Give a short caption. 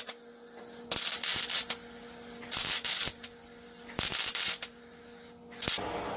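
MIG welder laying short spot welds on trunk-floor sheet metal.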